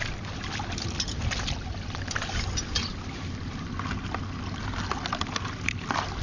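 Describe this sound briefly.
Floodwater running and trickling into a curb drain inlet as the blockage of plastic bottles and debris is pulled clear, with scattered clicks and knocks from the handling.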